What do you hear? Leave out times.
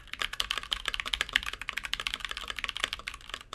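Mechanical keyboard typing on a hot-swap polycarbonate Think6.5 with a 4.5 mm polycarbonate plate, fitted with stock Naevy tactile switches: fast two-handed typing with UHMWPE stems.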